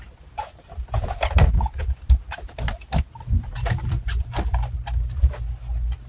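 Irregular light taps, clicks and rustles from fleece bedding being handled around a wire-panel guinea pig cage, with guinea pigs pattering about on the fleece, over a low steady hum.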